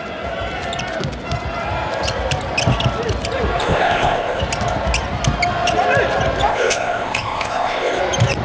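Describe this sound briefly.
A handball bouncing and striking the indoor court in a series of short, sharp knocks, over the murmur of voices and crowd noise in a large arena.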